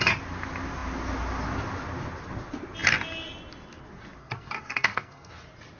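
Metal clinks and knocks from an electric clothes iron and hand tools being handled during a repair: a cluster of knocks at the start, a sharp clink a little past two and a half seconds in, and a few lighter clinks near the end.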